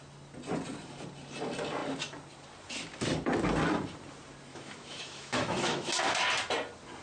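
Metal trim strips of a small boat's front deck framing being pried loose and lifted out, making a series of knocks, clatters and scrapes. The loudest come about halfway through and again near the end.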